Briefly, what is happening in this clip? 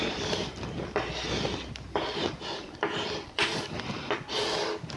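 Chalk writing on a blackboard: faint, irregular scratches and taps of the chalk as a word is written out stroke by stroke.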